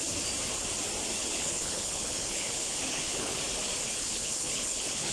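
Overhead shower heads spraying water steadily onto a small car in a simulated rain test, an even hiss of falling water.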